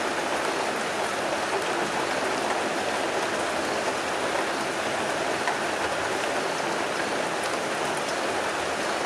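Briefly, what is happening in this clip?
Steady rainfall, an even unbroken hiss of falling rain with no change in strength.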